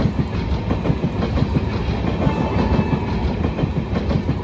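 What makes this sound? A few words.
passing train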